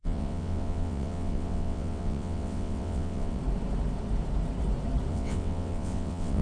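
Steady low rumble of a semi-truck cruising on the highway, engine and road noise heard from inside the cab. It starts abruptly after a moment of silence.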